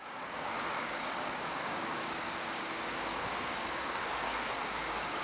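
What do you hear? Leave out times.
Steady background hiss.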